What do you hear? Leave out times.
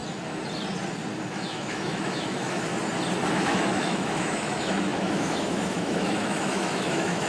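Vintage streetcar running on street track, its wheels rumbling on the rails.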